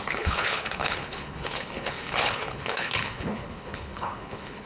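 Small hard plastic parts, the black casing pieces of the MK802 HDMI stick, clicking and clattering irregularly as gloved hands pick through a tray of them, with a cluster of louder clicks a little past halfway.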